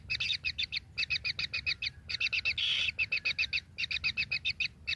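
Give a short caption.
Kingfisher nestlings begging in their burrow nest, a fast, continuous run of repeated high calls.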